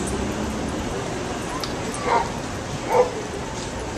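Small dog barking twice, two short yaps about a second apart, over steady street background noise.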